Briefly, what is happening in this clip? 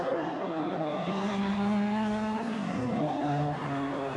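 Classic cars driving past one after another on a race circuit, their engines revving and falling in pitch as each one goes by, with changes in engine note several times.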